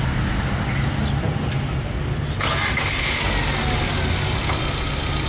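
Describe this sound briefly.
Car engine idling steadily under an open hood.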